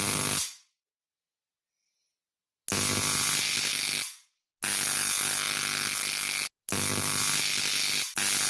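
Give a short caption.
High-voltage arc from a car ignition coil driven off mains through a phase-fired controller: a loud, harsh electric buzz.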